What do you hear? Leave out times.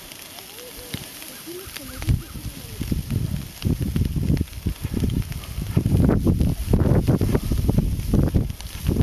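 Wind buffeting the camera microphone in a snowstorm, mixed with the crunch of footsteps wading through deep snow.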